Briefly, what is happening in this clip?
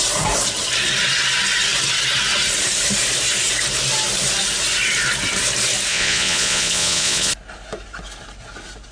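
Kitchen tap running as cherry tomatoes are rinsed in a stainless-steel colander, with a few sharp knocks from the handling.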